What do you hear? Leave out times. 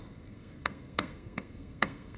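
Chalk on a blackboard as a diagram is drawn.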